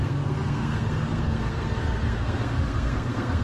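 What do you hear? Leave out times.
Street-market background noise.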